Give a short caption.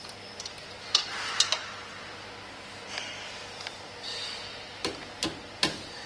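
Sharp knocks and taps on metal.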